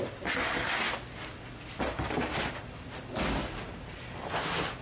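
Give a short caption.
Handling noises from the plastic wash-and-cure machine and its foam packing: a string of short rustles, scrapes and knocks as parts are fitted and the foam is moved.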